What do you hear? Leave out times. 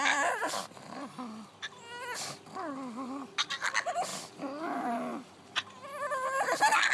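A pug making a string of strange, wavering vocal calls that slide up and down in pitch, one long call falling steadily, broken by quick rattling bursts.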